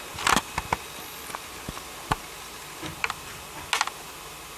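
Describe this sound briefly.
Scattered light clicks and taps over faint hiss, about eight in all.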